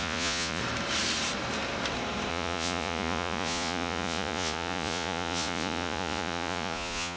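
Large pot of noodle water boiling hard on a gas burner, a steady loud roar. Over it come repeated crisp rustles as bundles of dried wheat noodles are pulled from their paper wrappers and dropped into the water.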